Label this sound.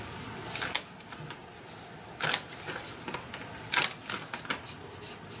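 rivet press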